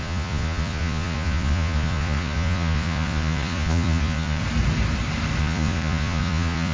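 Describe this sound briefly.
City bus driving, heard from inside near the front: a steady engine hum with road and tyre noise, the engine note shifting as it changes speed.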